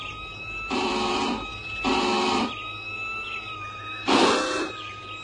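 Fire-station alarm buzzer sounding in three short harsh blasts, with pauses between them, over a faint steady high tone.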